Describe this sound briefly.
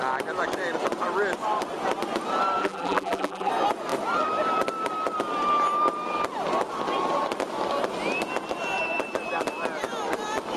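Fireworks going off one after another: many sharp cracks and pops in rapid succession, with people's voices carrying on over them.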